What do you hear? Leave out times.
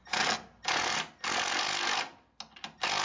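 Cordless impact driver hammering a bolt into an engine mount bracket in a series of bursts, about seven in all.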